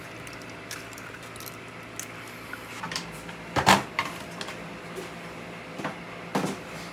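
Kitchen handling knocks over a steady low hum: a stainless steel bowl of cracked eggs set down on a steel worktop with a knock about three and a half seconds in, and another, lighter knock a few seconds later as the cook reaches under the counter.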